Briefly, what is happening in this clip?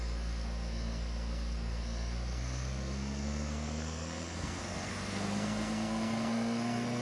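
Turbocharged 2.0-litre four-cylinder 3S-GTE of a 1991 Toyota Celica GT-Four on a chassis dyno: idling.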